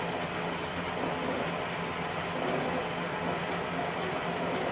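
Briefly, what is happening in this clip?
Metal lathe running with its cutting tool working a cylindrical part: a steady machining noise without a break.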